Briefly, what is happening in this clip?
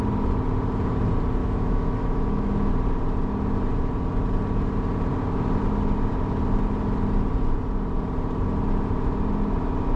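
Heavy truck's diesel engine running steadily at cruising speed, with tyre and road noise, heard from inside the cab.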